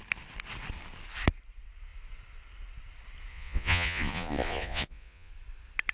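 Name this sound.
water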